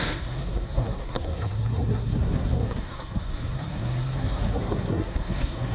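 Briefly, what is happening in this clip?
Ford Maverick SUV's engine running at low speed as it comes down a dirt mound and rolls past close by, with tyres crunching over gravel and loose stones. The engine sound grows a little louder as the vehicle nears.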